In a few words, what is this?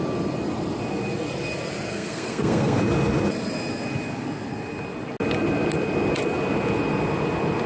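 jet engine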